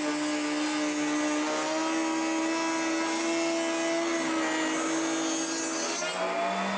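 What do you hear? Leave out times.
Table-mounted router running at high speed with a steady, high whine, its pitch dipping slightly as a wooden rail is fed past the bearing-guided bit.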